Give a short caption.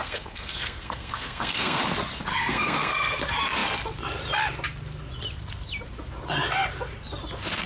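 Chickens clucking on and off, with a few louder sharp sounds standing out.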